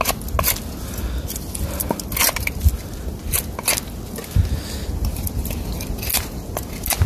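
Large bushcraft knife blade scraping and shaving bark off a dead pine branch: a run of short, irregular scrapes and clicks. The bark is being cleaned off to expose resin-soaked fatwood.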